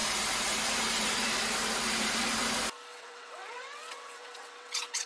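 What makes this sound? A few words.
paddle mixer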